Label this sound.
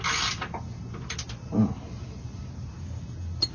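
ratchet wrench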